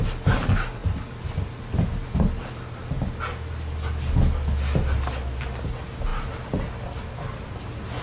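Collie puppy and adult collie play-fighting: short, scattered dog noises mixed with the scuffling and knocks of their bodies and paws.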